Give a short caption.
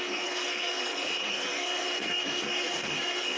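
Electric hand mixer running steadily, its twin beaters whisking cake batter in a metal bowl, with a steady motor whine.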